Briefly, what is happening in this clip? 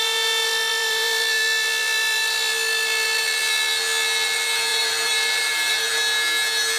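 Parkside PRSA 20-Li A1 cordless rotary cutter running with a steady high whine as its router bit cuts through 6 mm plywood.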